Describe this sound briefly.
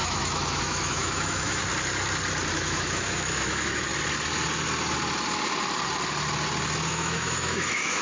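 Swaraj 855 tractor's three-cylinder diesel engine running steadily under load as it pulls a heavily loaded trailer through soft field soil.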